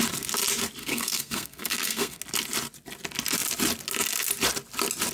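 White glue-based bead slime squeezed, stretched and pressed by hand, making repeated crackling crunches and sticky tearing and popping sounds in bursts.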